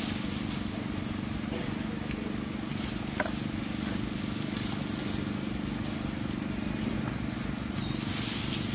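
A steady low hum, with a faint tick or two as the plastic water bottle is handled.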